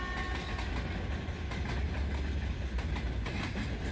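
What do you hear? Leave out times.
Freight train behind a 2ES5K electric locomotive pulling out and rolling past.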